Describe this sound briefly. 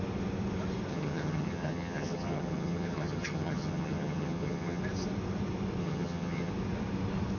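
Steady cabin noise inside an Embraer E-170 taxiing on the ground: the General Electric CF34 turbofans and the air-conditioning make a constant hum and rumble.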